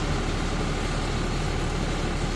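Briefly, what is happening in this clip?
Generator engine running steadily, a constant mechanical drone with a low hum.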